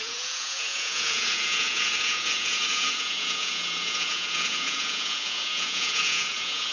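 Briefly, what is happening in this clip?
Handheld electric grinder grinding through the weld seam of a small transformer's steel casing: a continuous steady whine over a gritty hiss of disc on metal.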